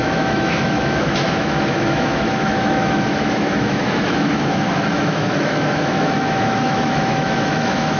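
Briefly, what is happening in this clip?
Steady roar of a gas-fired glassblowing furnace and glory hole.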